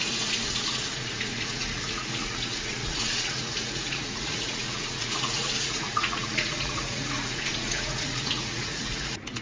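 Kitchen faucet running water into a stainless steel sink as things are rinsed under the stream, a steady rush of water that is shut off abruptly near the end.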